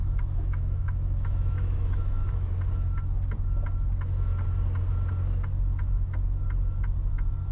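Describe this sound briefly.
A semi-truck's backup alarm beeps evenly and rapidly while the tractor reverses a trailer, over the steady low rumble of its diesel engine heard from inside the cab.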